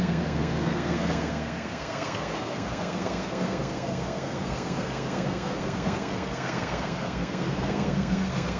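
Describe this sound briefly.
Several high-horsepower outboard engines running at speed on a planing powerboat, over wind and the hiss of spray. First comes a steady, rising engine note from the five Mercury 450R outboards of a Midnight Express.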